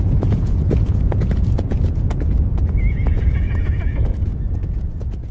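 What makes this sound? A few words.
knocking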